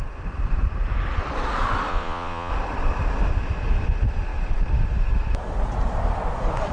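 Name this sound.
road traffic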